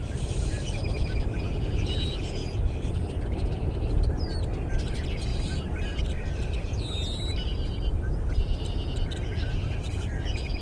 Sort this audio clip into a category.
Soundscapes > Nature